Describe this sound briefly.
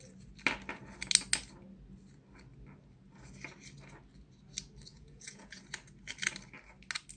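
Apple EarPods being taken out of their plastic packaging.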